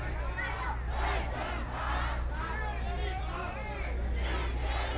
Tamsui District, New Taipei City - Tourists and protest
A lot of tourists, Protest crowd walking through
Please turn up the volume a little. Binaural recordings, Sony PCM D100+ Soundman OKM II